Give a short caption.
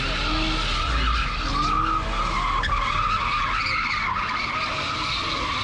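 Car tyres squealing without a break as a sedan spins donuts, the high squeal wavering in pitch. The engine revs rise and fall underneath.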